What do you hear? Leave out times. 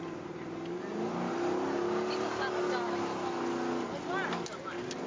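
Range Rover Classic's Rover V8 engine heard from inside the cabin, working harder as the truck climbs a dirt slope off-road.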